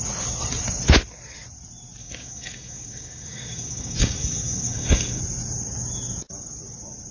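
Steady high-pitched chorus of insects, crickets or similar, with a sharp, loud thump about half a second in and two lighter knocks around three and a half and four and a half seconds in.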